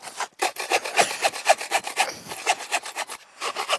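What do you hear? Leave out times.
Small bow saw cutting through a wooden board in quick back-and-forth strokes, in two long bouts with a quieter stretch between that holds a few sharp knocks.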